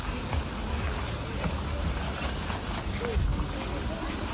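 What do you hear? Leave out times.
Footsteps of a person walking on a paved street, over a fluctuating low rumble on the microphone.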